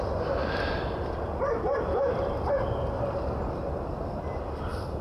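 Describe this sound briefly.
A dog barking in two quick runs.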